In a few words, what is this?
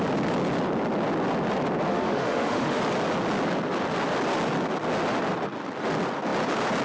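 wind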